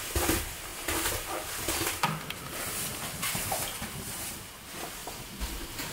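Soft footsteps and clothing rustle of someone walking slowly along a corridor, with irregular small taps and scuffs.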